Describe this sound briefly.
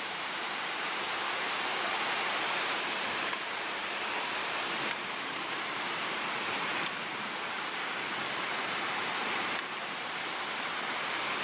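Heavy thunderstorm rain pouring steadily, a dense even hiss.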